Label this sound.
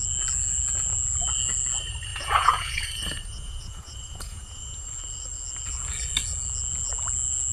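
stream water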